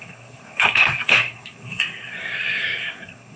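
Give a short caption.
Computer keyboard and mouse clicks.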